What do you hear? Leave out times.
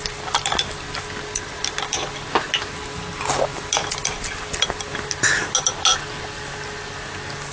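Irregular clicks and clinks of mussel shells and a metal spoon against a ceramic bowl as the mussels are pried open and picked out.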